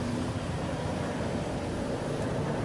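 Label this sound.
machine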